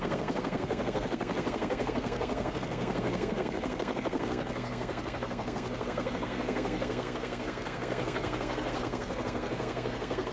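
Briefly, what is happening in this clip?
Quadcopter drone's motors and propellers buzzing steadily, a DJI Phantom 3 Advanced, with a thin high whine above the buzz.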